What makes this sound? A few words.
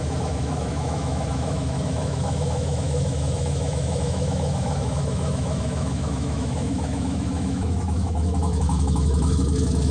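car engine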